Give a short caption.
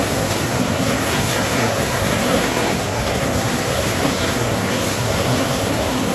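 Onions, roast duck and char siu sizzling steadily in a hot wok as they are stir-fried.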